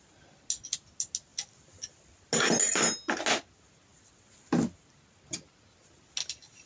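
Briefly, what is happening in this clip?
Metal hand tools and parts being handled on a workbench: scattered small metallic clicks and clinks.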